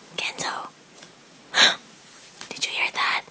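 A person whispering in three short breathy phrases, the middle one the loudest.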